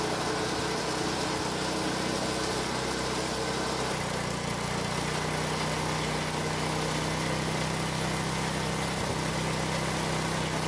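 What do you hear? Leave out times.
Motor of a belt-driven spice grinding machine running steadily as it grinds spice ingredients into paste. Its hum shifts slightly a few times.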